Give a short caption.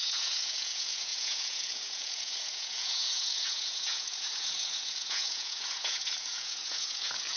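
Bolani flatbread shallow-frying in hot oil in a cast-iron pan, a steady sizzle with scattered small pops.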